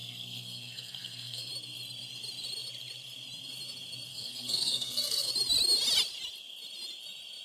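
Night insect ambience: a steady chirring of crickets over a low steady hum. About four and a half seconds in, a louder wavering high buzz swells for a second and a half, then drops away in a falling sweep.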